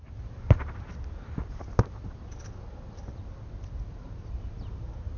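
Steady low rumble of wind on the microphone, with two sharp knocks, one about half a second in and one about one and a half seconds in, and a few fainter ticks between them.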